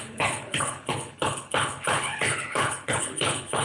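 Stone pestle pounding red chillies with cumin and tamarind in a heavy stone mortar: a steady, even rhythm of knocks, about three a second.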